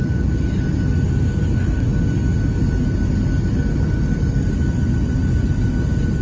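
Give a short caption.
Jet airliner heard from inside the cabin during landing: a steady low rumble of turbofan engines and rushing air.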